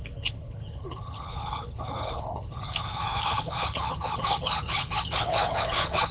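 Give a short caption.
Chickens clucking, with small birds chirping, over a steady low hum. Short clicks and smacks of someone chewing food eaten by hand run throughout.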